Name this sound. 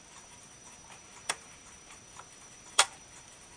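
clock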